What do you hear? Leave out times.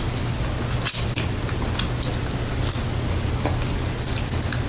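Close-up eating sounds of snow crab legs: soft crackles and clicks of shell being pulled apart by hand, with wet chewing and mouth noises.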